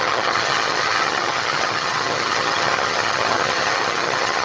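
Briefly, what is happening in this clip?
Milling machine running with a carbide end mill cutting a 5/8-inch groove across a metal block, hand-fed: a loud, steady cutting noise over the machine's hum.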